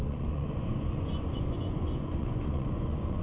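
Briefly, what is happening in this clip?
Cabin sound of a BMW 528i driven hard: its 2.8-litre M52B28 straight-six engine running under load beneath a steady low rumble of road and wind noise.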